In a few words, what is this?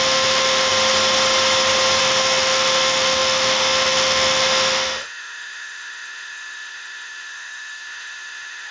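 power tools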